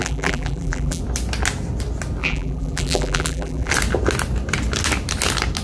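Plastic microwave steam bag crinkling in the hands, with irregular crackles, as it is tipped to empty cooked corn kernels into a bowl.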